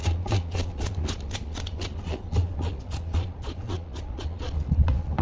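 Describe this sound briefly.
Knife blade scraping scales off a mullet on a plastic cutting board.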